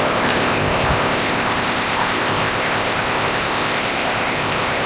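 Steady rushing noise of fast-flowing water, without breaks.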